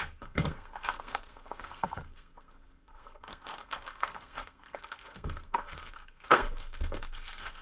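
Crinkling and tearing of a foil trading-card pack wrapper as hands open a card box and pull the pack out. The crackle comes irregularly, with a loud burst near the end.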